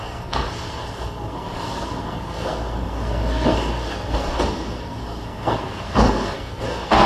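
Grapplers' bodies shifting and scuffing on a training mat, with a few short thumps; the two loudest come near the end, about a second apart.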